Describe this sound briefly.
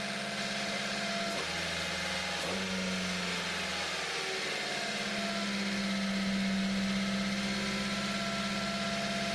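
Subaru Sambar's EN07 660 cc inline four-cylinder engine idling, still cold from a winter cold start, heard close up through the open rear engine bay.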